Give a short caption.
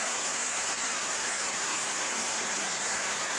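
Heavy rain pouring down steadily onto grass and pond water, a constant even hiss with no let-up.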